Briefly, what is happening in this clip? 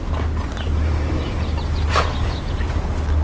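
Thai Ridgeback puppies jumping and scrabbling about on dry dirt: scattered short scuffs and scratches of paws, under a steady low rumble on the microphone.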